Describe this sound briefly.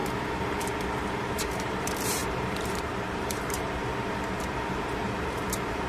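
A steady mechanical hum with several constant tones over a noisy background. A few light clicks and short crinkles of chopsticks against an aluminium-foil tray are scattered through it.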